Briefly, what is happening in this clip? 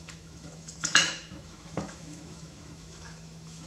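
Handling noise from a plastic food bowl and spoon: a few sharp clicks and knocks.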